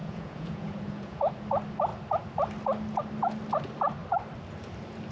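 A series of about eleven turkey yelps, evenly paced at roughly three a second, starting about a second in and ending near the middle.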